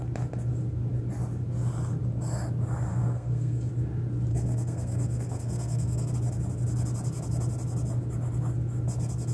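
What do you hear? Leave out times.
Pencil scratching on paper as a word is written.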